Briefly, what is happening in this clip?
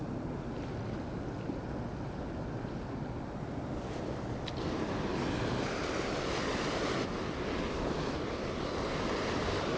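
Steady rush of moving water, with wind noise on the microphone.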